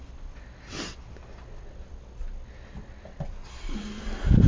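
Bathroom sink faucet turned on near the end, water running into the basin with a steady hiss. A loud low thump comes just before the end.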